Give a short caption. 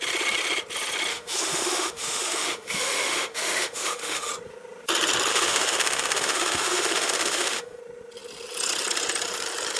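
Wood lathe turning a wooden blank while a turning tool cuts it: a continuous scraping, hissing cut with shavings peeling off, over the steady hum of the lathe motor.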